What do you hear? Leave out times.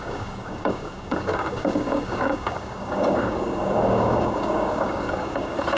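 A few sharp knocks and clicks.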